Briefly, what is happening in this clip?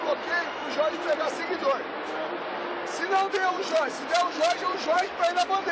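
Men's voices talking over one another in a busy arena, with crowd chatter behind and scattered short knocks.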